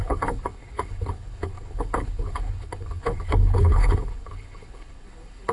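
Irregular sharp clicks and knocks of fishing tackle and a small aluminium boat, over a low rumble on the microphone that swells about three and a half seconds in.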